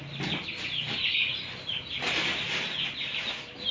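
Birds chirping repeatedly in short, falling calls in the background, with rustling of a plastic bag and vegetables being handled.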